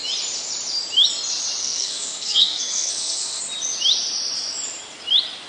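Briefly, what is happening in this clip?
Birds chirping and singing: many short, high chirps that sweep down in pitch, repeating over and over above a steady outdoor hiss, with a few lower, softer calls mixed in.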